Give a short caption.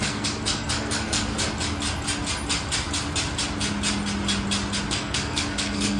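Antique tractor engine running steadily with an even, rapid beat of firing pulses.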